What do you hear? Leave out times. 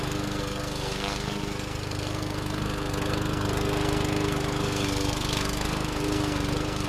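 Gas walk-behind push mower's small engine running steadily while cutting through tall, thick grass and weeds, its note wavering now and then as it takes the load.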